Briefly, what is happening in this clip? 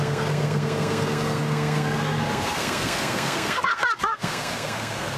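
Motorboat engine running steadily under rushing wind and spray.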